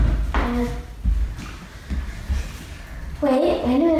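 Mostly quiet room with a few faint knocks and low thumps in the first second or so, then a short bit of voice near the end.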